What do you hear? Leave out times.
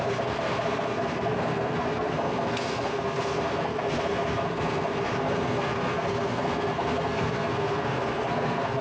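Maksindo MKS-KT99 potato slicer running steadily: a motor hum with a fast, even pulsing over a mechanical rattle, and a few faint clicks.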